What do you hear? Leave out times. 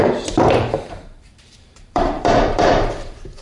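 A mallet knocking on the cast-iron quick-change gearbox of a 1950 LeBlond Regal lathe: about six sharp blows in uneven groups. It is percussive work to free seized parts clogged with old grime and rust.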